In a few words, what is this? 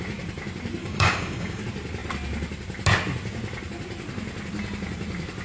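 knocks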